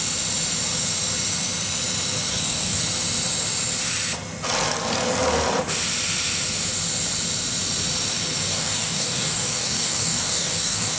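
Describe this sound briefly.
Jooke automatic template sewing machine with laser cutter at work: a steady hiss with machine noise beneath.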